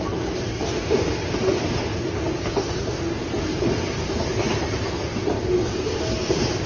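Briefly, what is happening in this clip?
Freight train of covered hopper wagons rolling past close by.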